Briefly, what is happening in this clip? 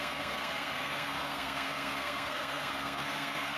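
1979 Johnson 100 hp two-stroke V4 outboard idling while it warms up after a cold start.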